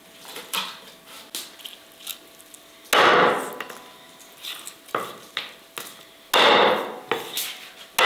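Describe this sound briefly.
A kitchen knife cutting up roast chicken on a wooden cutting board.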